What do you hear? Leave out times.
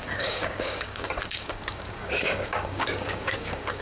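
Close-miked mouth sounds of a person eating rice and goat curry by hand: chewing with frequent wet lip smacks and clicks. A steady low hum runs underneath.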